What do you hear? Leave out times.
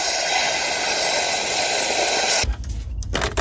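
Drain-cleaning machine running a 5/8-inch cable through a 2-inch kitchen drain line packed with hard grease, the cable turning in the pipe as greasy water pours out of the opened line.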